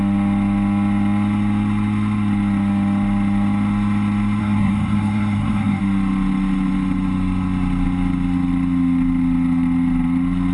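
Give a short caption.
DLE 30 single-cylinder two-stroke petrol engine of an RC DHC-2 Beaver floatplane running steadily in flight, heard close up from the onboard camera.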